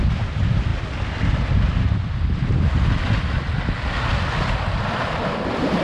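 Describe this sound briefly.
Wind buffeting the microphone over the rushing, splashing bow wave of a Contessa 26 sailboat driving through open-ocean swell.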